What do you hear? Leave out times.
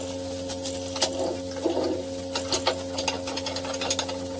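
Scattered light metal clicks and taps as a milling cutter in its holder is pushed up into the spindle of an Archdale vertical milling machine and worked by hand.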